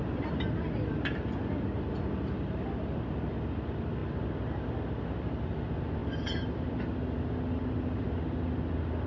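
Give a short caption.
Oxy-acetylene torch flame burning with a steady hiss and rumble, broken by a few sharp clicks.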